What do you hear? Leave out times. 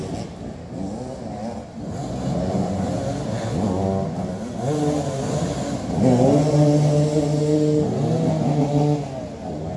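Several motoball motorcycles running and revving together as the players jostle for the ball, their engines repeatedly rising and falling in pitch.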